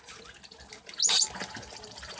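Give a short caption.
Preás (wild cavies) rustling through leaves and chewing, heard as scattered soft clicks and rustles.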